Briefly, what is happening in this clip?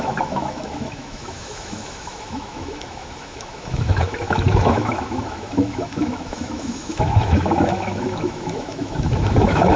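Scuba diver's exhaled air bubbling out of a regulator, recorded underwater.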